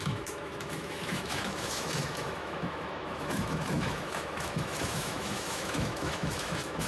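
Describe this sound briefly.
Large cardboard box being opened by hand.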